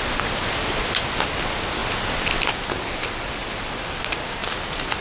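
A few sharp clicks and light ticks from handling a CD-DVD set's packaging, scattered over a faint steady hiss.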